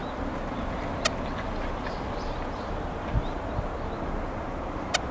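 Steady outdoor background hiss with small birds chirping faintly now and then, and two sharp clicks, one about a second in and one near the end.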